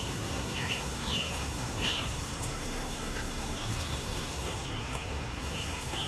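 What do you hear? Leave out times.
Sparrows chirping faintly: short, high chips in loose clusters.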